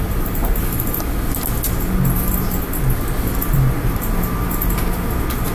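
Scattered light clicks of a computer mouse and keyboard, a few close together about one and a half seconds in and again a little later, over a low steady hum.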